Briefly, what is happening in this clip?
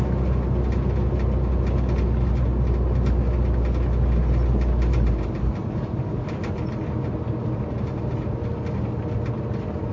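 A heavy tow truck's engine droning steadily at highway speed, with road noise, heard inside the cab.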